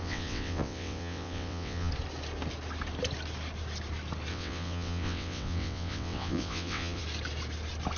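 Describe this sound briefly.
Hand scrubbing of a fibreglass sailboat's dirty topsides with brushes and scourers: repeated scratchy rubbing strokes.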